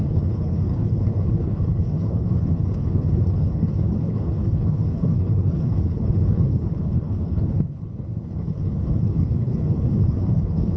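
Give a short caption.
Steady cabin noise of a Boeing 747 airliner on approach, heard from a window seat over the wing: a low drone of the jet engines and rushing air.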